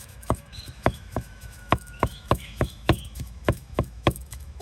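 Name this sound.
potato masher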